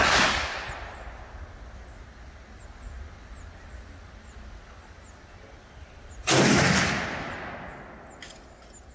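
Two rifle shots about six seconds apart, each followed by a rolling echo that dies away over about a second. The second shot, nearly six and a half seconds in, is much louder.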